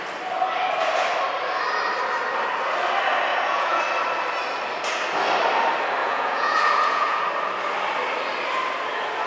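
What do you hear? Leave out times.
Indoor ice-rink sound during a hockey game: indistinct voices of players and spectators echoing in the arena, with sharp knocks of pucks and sticks striking the ice and boards scattered through.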